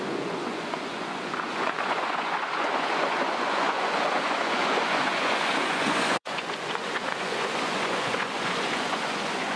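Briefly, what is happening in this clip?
Ocean surf breaking and washing up a pebble beach.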